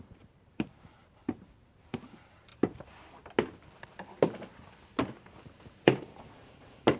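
A series of about nine sharp knocks, a little under a second apart, with the spacing slowly widening.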